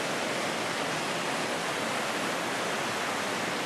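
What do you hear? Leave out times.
Creek rushing over rocks in white-water rapids: a loud, steady wash of water.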